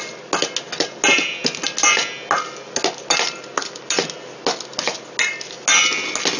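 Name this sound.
spoon and bowl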